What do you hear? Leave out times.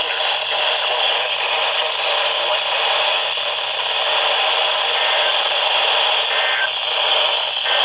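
Midland NOAA weather radio on the 162.500 MHz weather channel giving out steady, loud static hiss: the channel is carrying no clear broadcast signal.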